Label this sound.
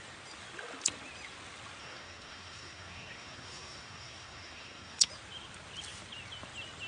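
twigs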